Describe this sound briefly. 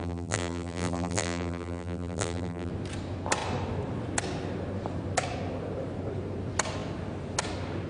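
Wooden chess pieces set down on a wooden board and chess clock buttons pressed during a blitz game: about twenty sharp clicks and knocks at an irregular pace, often in quick pairs, over a steady background murmur.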